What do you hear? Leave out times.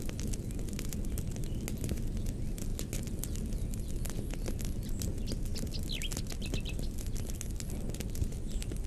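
Fire crackling, with irregular sharp pops and snaps over a low steady rumble of flames.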